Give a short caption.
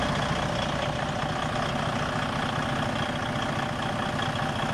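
Freightliner Cascadia's Detroit diesel engine running steadily, heard up close with the hood open.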